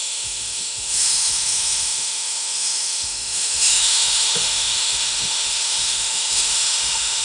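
Steady sizzling from seared beef chunks being set into a hot pressure-cooker pot with tongs. The sizzle rises about a second in and again around four seconds in as more pieces go in.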